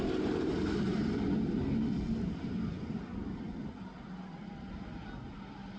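Fury 325 roller coaster train rushing along its steel track, loud at first, then fading over the next few seconds to a lower rumble.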